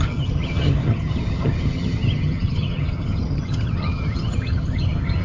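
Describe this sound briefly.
Many small birds chirping and calling, with a steady low rumble underneath.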